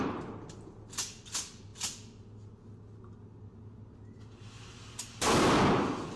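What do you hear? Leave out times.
Gunshots echoing in an indoor firing range.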